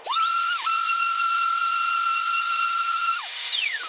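Random orbit sander with vacuum dust extraction running on a hardwood board, heard as a high, pitched-up whine over a hiss because the footage is sped up. It winds up just after the start, dips briefly about a second in, and winds down near the end.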